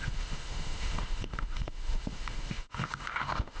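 Handling noise: irregular knocks and clicks over a low rumble, with a sudden brief break about three seconds in.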